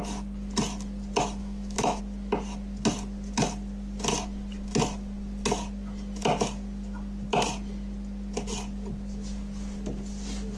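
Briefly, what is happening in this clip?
Kitchen knife chopping a hot chili pepper on a wooden cutting board.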